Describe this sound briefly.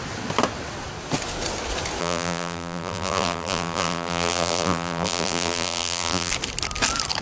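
Plastic bag crinkling and rustling as food is handled.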